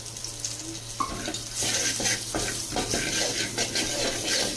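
Whole spices and slit green chillies frying in oil in a metal pot, sizzling, while a steel slotted spoon stirs and scrapes against the pot with masala powder added. The sizzle and scraping grow louder about one and a half seconds in, over a steady low hum.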